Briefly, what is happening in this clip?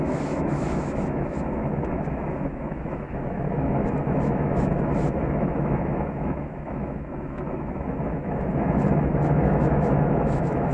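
Gas grill burners running under a searing tri-tip: a steady rushing noise that swells a little a few times, with scattered faint crackles from the meat.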